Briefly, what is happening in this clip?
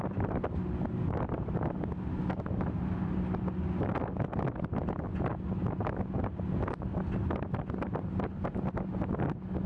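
A motor vehicle's engine running with a steady drone, heard from on board while it drives, with wind buffeting the microphone.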